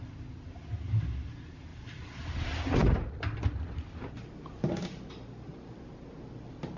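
Front-loading clothes dryer door swung shut with a loud thump about two and a half seconds in, after a short rising swish. Lighter knocks and clicks follow, as hands go to the control panel.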